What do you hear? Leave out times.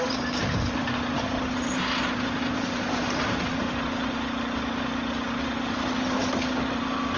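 Mack LR garbage truck with a Heil Multipack rear-loader body.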